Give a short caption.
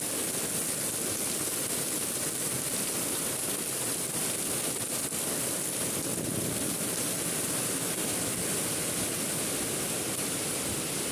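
Heavy rain falling in a steady, even hiss.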